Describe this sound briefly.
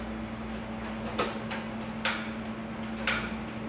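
Steady hiss and hum of a portable gas stove burning under a saucepan of milk.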